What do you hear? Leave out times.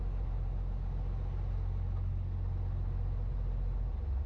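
Rollback wrecker's engine running with a heavy, steady low rumble as the truck moves with a lathe on its bed.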